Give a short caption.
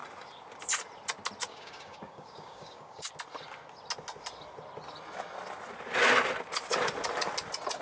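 A cat chewing and tugging at a plant's leaves.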